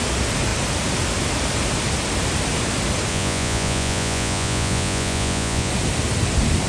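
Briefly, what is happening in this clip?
Steady, full rush of the Passaic River's whitewater churning through the rock gorge below Paterson Great Falls.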